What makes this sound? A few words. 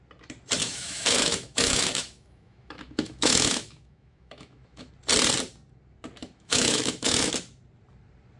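impact wrench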